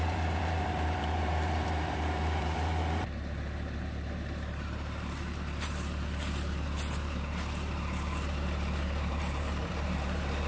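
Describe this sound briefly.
Bobcat S175 skid-steer loader's diesel engine running steadily under load as it drags a felled tree on a chain.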